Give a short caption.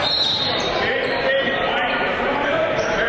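Live game sound in a school gymnasium during a basketball game: many voices calling out over one another, with the ball bouncing on the hardwood floor, echoing in the hall.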